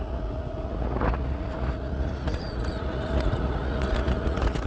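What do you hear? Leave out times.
Electric boat motor running with a steady high whine under way, over the rush of water along the hull.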